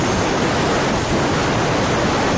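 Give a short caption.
CNC plasma cutter torch cutting half-inch AR500 steel plate, a steady hiss of the arc and its air stream.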